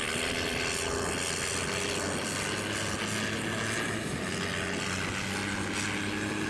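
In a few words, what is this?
tractor engine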